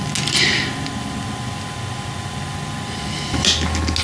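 Light clicks and a brief scrape of a small wooden jig being handled on a cutting mat: one click about a third of a second in, a short scrape just after, and a sharper click near the end, over a faint steady hum.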